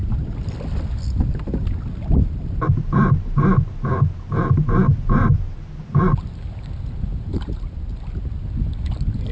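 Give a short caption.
Wind buffeting the microphone of a kayak-mounted camera on open sea, with water moving around the kayak.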